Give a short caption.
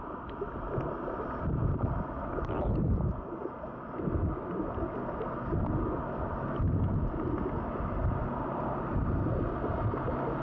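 Water heard through an action camera's waterproof housing while snorkeling: a continuous muffled sloshing and gurgling, with a faint steady hum underneath.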